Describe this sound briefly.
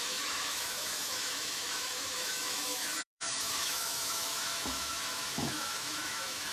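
Diced vegetables frying in olive oil in an enamelled cast-iron pot, a steady sizzle as they are stirred with a wooden spoon.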